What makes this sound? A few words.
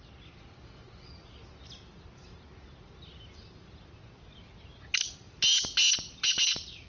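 black francolin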